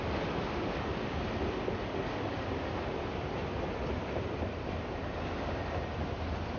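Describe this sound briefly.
Norfolk Southern freight train rolling past: a loud, steady low rumble of the cars on the rails.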